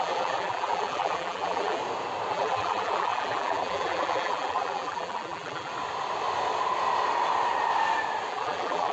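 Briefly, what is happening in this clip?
Freight train of flat wagons approaching and passing.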